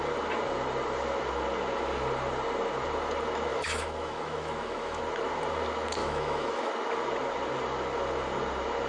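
Steady hum and hiss of background noise, with a sharp click about three and a half seconds in and a fainter one a couple of seconds later.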